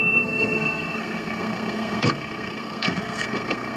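Case 321D wheel loader's diesel engine idling steadily, with one sharp knock a little after two seconds in.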